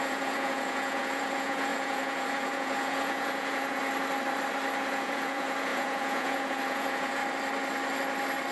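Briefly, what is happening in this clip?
Cincinnati horizontal milling machine cutting splines into 4340 steel axle shaft stock with a multi-tooth form cutter. A loud, steady machining noise with several steady whining tones.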